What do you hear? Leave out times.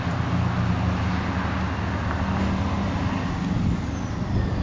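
Air horn on a passing semi truck, a loud chord of several notes held in long blasts, over the truck's engine and road noise.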